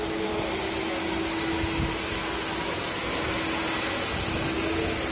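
Corded walk-behind scrubber dryer running on a hard floor: the steady whir of its suction and brush motors with a constant hum.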